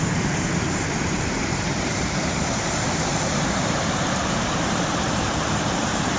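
Shallow river water rushing steadily over rocks and a low ledge.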